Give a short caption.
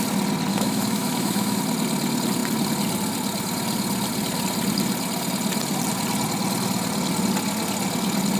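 Small outboard motor running steadily at low speed, with an even, unchanging hum.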